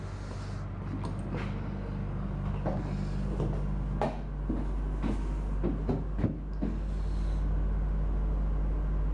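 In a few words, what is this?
refrigeration unit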